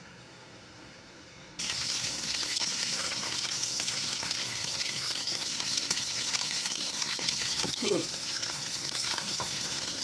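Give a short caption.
Chicken skins deep-frying in hot oil.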